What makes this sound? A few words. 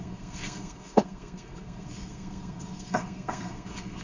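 palette knife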